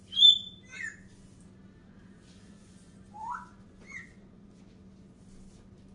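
Parrot giving short whistles and chirps: a loud high whistle about half a second in, a falling chirp at about one second, a rising whistle around three and a half seconds, and a short chirp just after four seconds. A steady low hum runs underneath.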